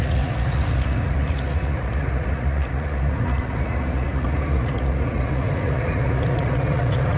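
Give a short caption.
Approaching Metra commuter train: a low rumble that grows steadily louder as it nears, with scattered faint high ticks.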